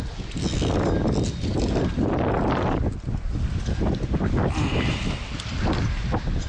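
Wind buffeting the microphone of a body-worn camera: a heavy, gusty rumble, broken by short knocks and rustles of handling.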